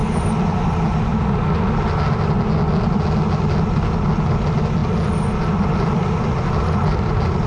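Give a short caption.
Steady rush of wind over the microphone of a bicycle descending at speed.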